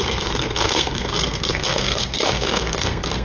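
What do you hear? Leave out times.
Crinkling of a plastic blind-bag packet, handled and torn open by hand, in irregular crackly bursts.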